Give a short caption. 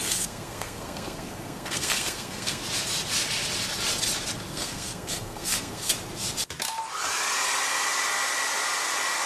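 Scattered clicks and rustling of things being handled.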